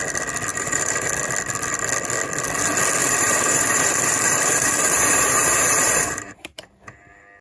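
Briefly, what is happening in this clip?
Hornby OO gauge locomotive chassis running under power: the small electric motor and worm gear run steadily.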